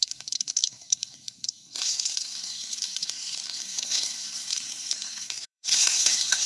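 Cumin seeds crackling and popping in hot oil in an iron kadai. About two seconds in, a denser, steady sizzle starts as sliced red onion goes into the oil. The sound cuts out briefly about five and a half seconds in and comes back louder.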